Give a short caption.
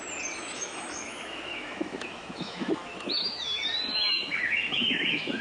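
Several birds calling and chirping, with repeated whistled calls that swoop down in pitch over a steady background hiss.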